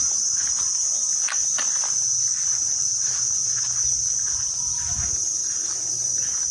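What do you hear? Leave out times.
Steady, high-pitched buzzing of an insect chorus in the orchard.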